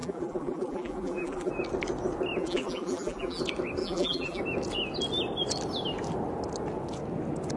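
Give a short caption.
Steady rustling noise.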